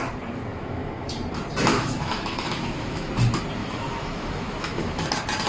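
Hitachi lift car: a click as a floor button is pressed, then the car's door and mechanism noises. A rush comes about one and a half seconds in, a low thump a second and a half later, and a few light clicks near the end.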